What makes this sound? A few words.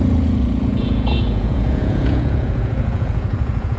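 motorcycle engine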